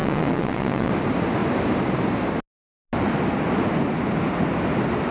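Steady roar of big whitewater at Lava Falls rapid on the Colorado River, running high at about 16,600 cfs. The sound drops out completely for about half a second midway.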